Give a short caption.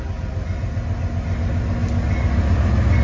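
Freight diesel locomotive's air horn sounding the grade-crossing signal of long, long, short, long.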